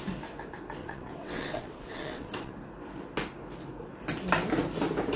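Paper gift packaging handled and rustled as it is opened, with scattered sharp clicks and taps.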